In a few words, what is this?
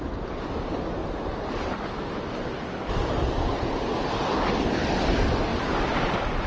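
surf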